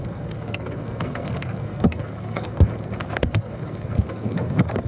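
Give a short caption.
Rain falling, with large drops tapping sharply and irregularly on a hard surface close to the microphone.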